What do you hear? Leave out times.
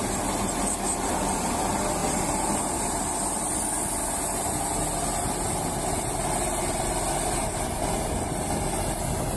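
Sonalika Tiger DI 55 tractor engine running under steady load while it drives a Diamond straw reaper cutting wheat stubble and blowing the chopped straw into a trolley. The result is a loud, unbroken mechanical din with a hiss over it.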